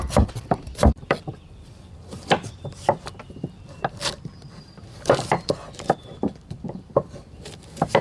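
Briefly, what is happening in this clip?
Cleaver chopping a peeled potato into wedges on a thick wooden chopping board.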